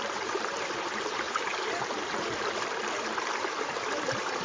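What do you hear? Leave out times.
Shallow creek running over rocks and small cascades: a steady, unbroken rush of flowing water.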